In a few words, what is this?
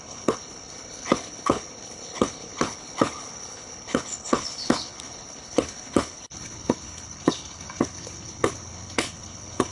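stone on bamboo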